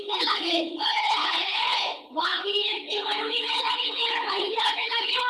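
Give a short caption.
A young voice singing loudly.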